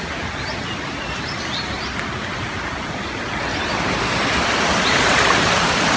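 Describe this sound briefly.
Floodwater swishing around the legs of someone wading knee-deep through it.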